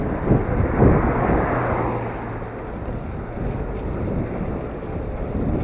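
Wind buffeting the microphone of a camera riding along on a moving bicycle, a low rumbling rush in uneven gusts. A louder swell builds about half a second in and fades away by the middle.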